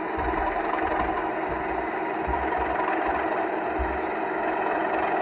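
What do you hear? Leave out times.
Model Class 37 diesel locomotive moving slowly, with a steady diesel engine sound and a mechanical whirr from the model running on the track. Irregular low thumps come through underneath.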